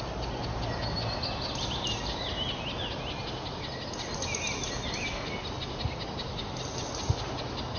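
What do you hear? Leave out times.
Forest ambience: several songbirds singing and calling, short high chirping phrases overlapping throughout, over a steady low background noise.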